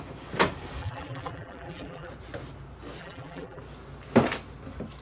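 Cardboard boxes being handled and shifted, with two knocks: one about half a second in and a louder one about four seconds in.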